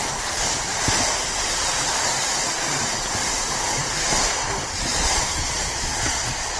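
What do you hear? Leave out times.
Skis sliding over coarse spring corn snow, a steady hiss that swells and eases through the turns, mixed with wind buffeting the microphone.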